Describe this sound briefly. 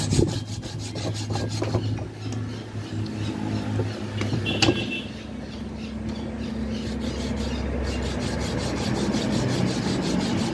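Hand hacksaw cutting into the steel shell of a hermetic refrigerator compressor. It makes a steady back-and-forth rasping stroke after stroke.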